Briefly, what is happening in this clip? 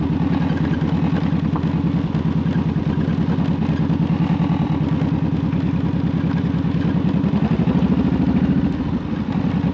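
Honda VTX 1800's big V-twin engine running steadily at low road speed.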